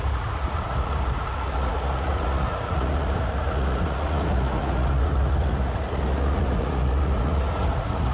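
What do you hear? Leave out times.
Diesel engine of a Miller Industries Vulcan 950 rotator tow truck running steadily under load, with a steady whine over a deep rumble, as it powers the boom lifting a container.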